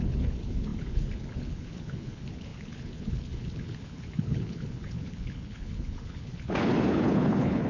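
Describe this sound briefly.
Thunderstorm: steady rain with low thunder rumbling throughout.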